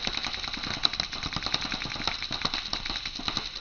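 Paintball markers firing across the field, rapid irregular strings of sharp pops, several a second.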